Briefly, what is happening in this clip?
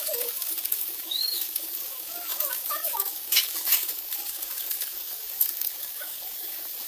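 A hand mixing chopped raw vegetables and ground spices in a steel bowl: soft rustling with scattered clicks.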